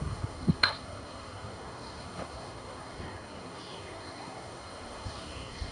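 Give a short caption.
Sweets Homegrown maple kendama clacking as the wooden ball strikes the ken.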